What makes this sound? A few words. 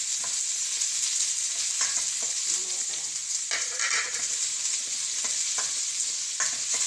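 frying food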